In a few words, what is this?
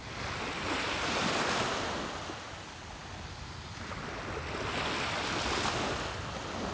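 ocean waves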